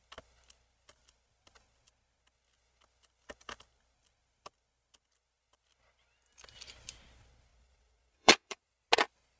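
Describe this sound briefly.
Small screwdriver clicking and tapping against the screws and plastic bottom cover of a laptop as the screws are worked loose. The clicks are scattered and separate.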